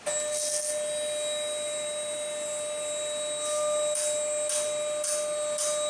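Two-post vehicle lift raising an SUV: the electric hydraulic pump runs with a steady whine, and from about four seconds in the arms' safety locks click regularly, about twice a second, as the carriages climb.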